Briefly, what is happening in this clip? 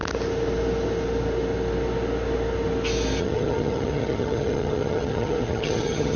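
M7 railcar toilet running through its flush cycle.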